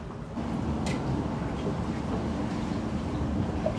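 Steady hiss and low hum of a chip-shop frying range at work, with a single click about a second in.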